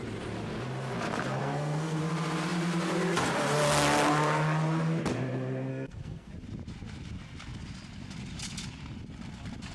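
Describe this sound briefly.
Rally cars driven flat out on a narrow country road, engines revving high. The engine pitch climbs in steps through gear changes and falls away as each car goes past, several cars in succession.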